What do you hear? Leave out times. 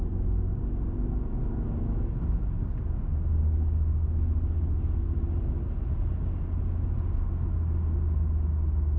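Car driving at a steady pace, heard from inside the cabin: a continuous low rumble of engine and tyre road noise.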